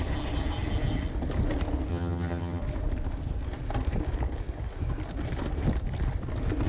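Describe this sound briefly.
Wind rushing over the microphone while a Scott Spark cross-country mountain bike rolls fast down a dry dirt singletrack, with tyre rumble and frame and drivetrain rattle over roots and bumps. The noise is steady.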